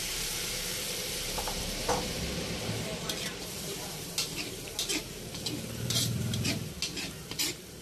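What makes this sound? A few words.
wok stirring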